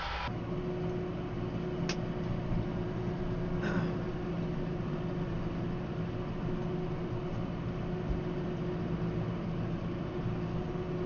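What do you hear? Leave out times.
Tractor engine running steadily.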